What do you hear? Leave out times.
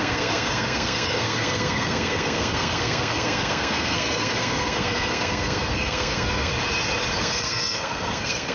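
Intermodal freight train's container-laden well cars rolling past at close range: steady wheel-on-rail rumble with a thin, steady wheel squeal.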